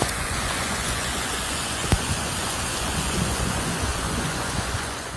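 Heavy rain falling on a flooded lane and running muddy water: a steady hiss with a few sharp clicks of drops, fading out near the end.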